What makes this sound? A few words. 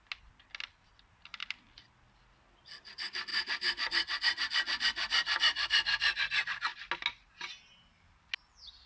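hand saw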